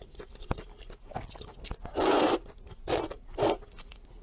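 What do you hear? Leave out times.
Close-miked eating: a person slurping soupy noodles and chewing.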